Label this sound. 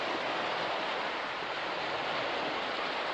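ambient noise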